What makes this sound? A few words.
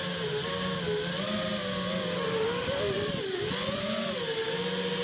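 RC car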